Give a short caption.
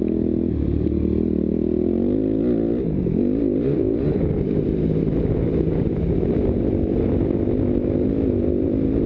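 Yamaha YZF250 four-stroke single-cylinder motocross engine under hard riding, revving up and dropping back again and again through the gears.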